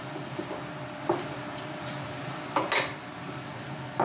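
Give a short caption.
Chopsticks clicking and tapping against a porcelain bowl and a small plate.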